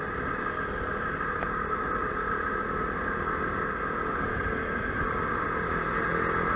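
Motorcycle engine running at road speed, with steady wind rush on the rider's camera microphone.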